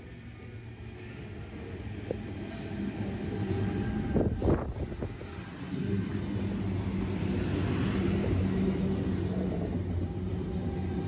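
Sydney Trains C set electric double-deck train arriving and passing close by: a rising rumble of wheels on rail, loudest as the leading car goes past about four and a half seconds in. After that comes a steady hum as the train slows along the platform.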